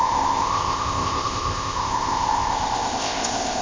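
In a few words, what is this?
siren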